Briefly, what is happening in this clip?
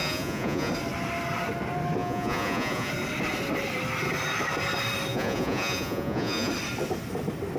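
Indonesian diesel-hauled passenger train approaching on a curve.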